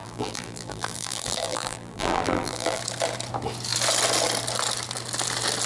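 Roborock S6 Pure's plastic dust bin being knocked and shaken against the rim of a stainless steel trash can: a string of sharp clicks and knocks, with a rustling hiss as the debris pours out twice. A steady low hum runs underneath.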